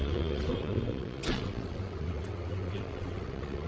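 A steady low rumble under faint, indistinct voice sounds, with one short sharp noise about one and a half seconds in.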